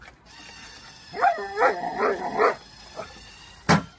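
A dog gives four short yips or barks in quick succession, then there is a single sharp knock near the end.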